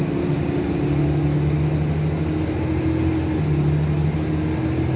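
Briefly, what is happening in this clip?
Rear-mounted Cummins ISBe six-cylinder diesel of a Materfer city bus heard from inside the passenger cabin while driving, its note rising and falling several times as the bus speeds up and eases off through the gears of its automatic gearbox.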